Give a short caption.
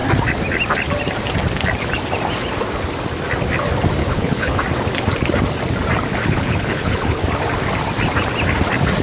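Mallard ducks quacking in many short calls.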